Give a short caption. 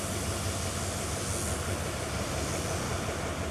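Diesel train running close by, a steady engine drone with rail noise.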